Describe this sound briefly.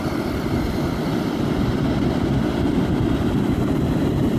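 Steady rushing noise of ocean surf and wind.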